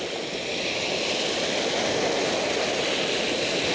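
Surf breaking and washing up the beach: a steady rush of waves and foam that swells slightly about a second in.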